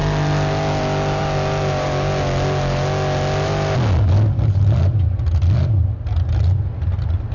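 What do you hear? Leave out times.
Pickup truck engine at full throttle while pulling a weight-transfer sled.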